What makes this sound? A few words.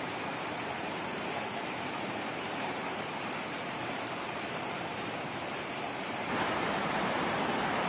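creek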